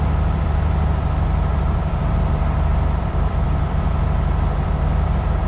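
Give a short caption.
Cessna 172's piston engine and propeller running steadily in flight, heard from inside the cabin.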